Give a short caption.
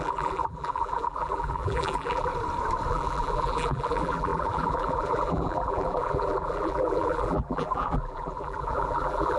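Muffled underwater ambience heard through a GoPro's waterproof housing: a steady hiss with a constant hum and low rumble, broken by scattered faint clicks and knocks.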